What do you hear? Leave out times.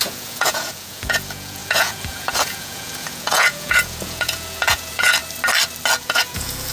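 A spoon scraping against an earthenware bowl and clay pot in a series of quick clatters as kekatiya flowers are pushed into the curry, over the steady sizzle of onions, spices and dried fish frying in coconut oil.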